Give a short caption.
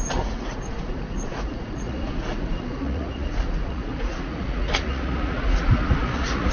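Urban street ambience with distant road traffic.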